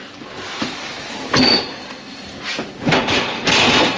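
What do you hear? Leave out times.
Siemens built-in oven being pushed back into its kitchen housing, its metal casing knocking and scraping against the cabinet: a sharp knock.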